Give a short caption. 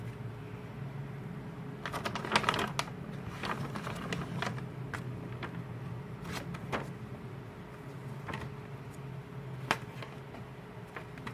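Cards and paper photo sheets being handled: scattered light taps, clicks and slides, with a few brief crinkles of plastic packaging, over a faint steady hum.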